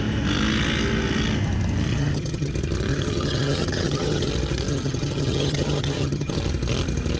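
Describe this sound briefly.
ATV engines running and revving, their pitch rising and falling again and again.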